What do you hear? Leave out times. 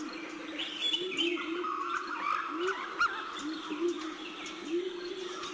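Several birds chirping and calling.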